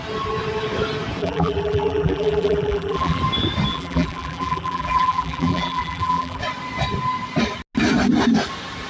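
MEMU electric train running on the rails: uneven knocks of wheels over rail joints, with a steady whine that shifts to a higher pitch about three seconds in. Near the end the sound cuts out for an instant, then comes back as a louder low rumble.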